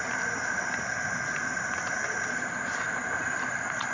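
A steady, high-pitched chorus of night insects chirring without a break, with a few faint clicks near the end.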